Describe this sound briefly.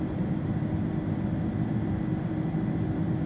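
Steady drone of a Boeing 767-300ER's General Electric CF6-80C2 turbofan engines and rushing airflow heard inside the cabin over the wing during the climb after takeoff, with a constant low hum under the roar.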